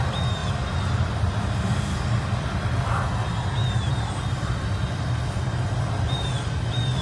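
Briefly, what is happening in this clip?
Double-stack container freight train rolling past: a steady low rumble of wheels on rail.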